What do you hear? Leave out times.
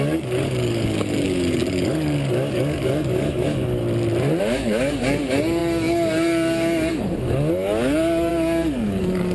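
Sport quad's two-stroke engine heard up close while riding.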